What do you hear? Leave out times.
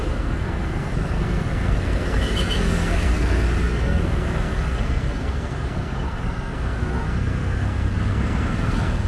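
Street traffic: cars and motorbikes running and passing, a steady loud rumble of engines and road noise with faint voices in the mix.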